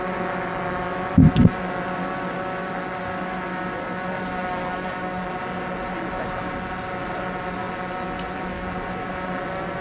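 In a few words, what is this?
hum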